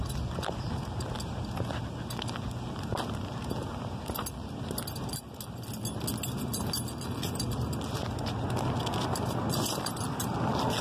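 Small metal jingling and clicking from a walking dog's harness and leash hardware, irregular and light, over soft footsteps on a concrete sidewalk. Passing traffic rises near the end.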